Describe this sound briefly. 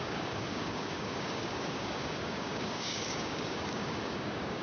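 Steady rush of a river flowing over rocks, with fish pieces sizzling in shallow oil in a cast-iron skillet.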